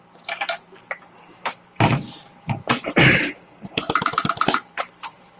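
Krups F203 blade coffee grinder being knocked and tapped, upturned, to empty ground coffee from its bowl: scattered taps and knocks, with a quick run of taps a little past the middle and a sharper knock near the end as it is set down on the table.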